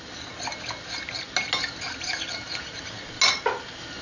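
Metal spoon stirring honey into warm water in a ceramic bowl, with light clinks against the bowl's sides. About three and a half seconds in there is one louder clink as the spoon is set down in the bowl.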